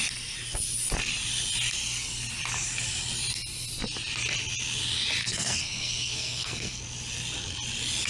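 Clockwork wind-up toy cars running, the spring motor whirring with a steady high buzz, broken by scattered sharp clicks as the toys tumble and flip over.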